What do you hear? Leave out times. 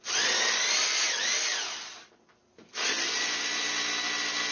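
Corded Bosch drill boring holes into rock.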